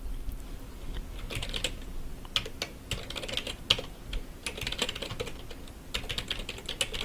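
Typing on a computer keyboard: several quick runs of key clicks with short pauses between them.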